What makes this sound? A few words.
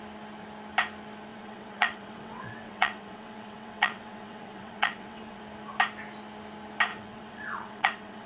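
pedestrian signal ticker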